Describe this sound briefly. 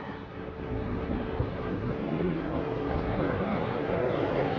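Twin-engine jet airliners on landing approach. First a Boeing 777's engine noise builds with a slowly falling high whine.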